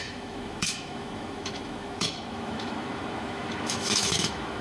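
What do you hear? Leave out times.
Arc welder's electrode being struck against a circuit-board chip: a series of sharp cracks.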